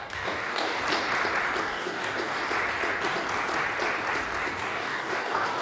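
Applause: many hands clapping, starting sharply just after the start and holding steady.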